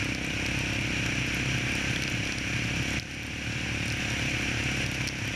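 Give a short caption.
Yamaha Raptor 700 quad's single-cylinder four-stroke engine running at a steady cruise.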